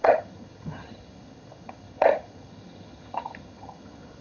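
Plastic shell of a Powerball wrist gyroscope being pressed hard together by hand: two loud sharp clicks about two seconds apart, then a few fainter clicks.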